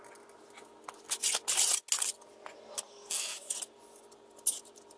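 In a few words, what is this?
cutting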